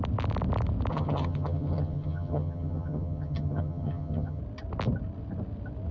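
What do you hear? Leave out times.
Car driving along a wet road, heard from inside the cabin: a steady low rumble of engine and tyres.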